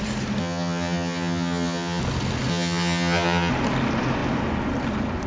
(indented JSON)
{
  "title": "Teufelsberg, improvisational session in the sphere 1",
  "date": "2010-02-04 13:29:00",
  "description": "open improvisation session at Teufelsberg on a fine winter day with Patrick, Natasha, Dusan, Luisa and John",
  "latitude": "52.50",
  "longitude": "13.24",
  "altitude": "113",
  "timezone": "Europe/Tallinn"
}